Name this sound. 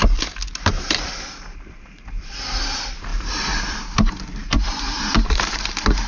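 impacts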